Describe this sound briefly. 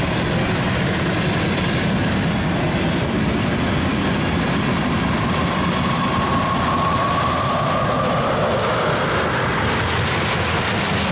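Freight cars (tank cars and covered hoppers) rolling past on steel wheels with a steady, loud rumble.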